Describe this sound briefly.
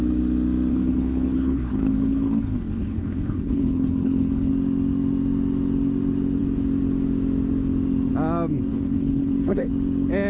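Triumph Thruxton's parallel-twin engine under way, heard from the rider's seat.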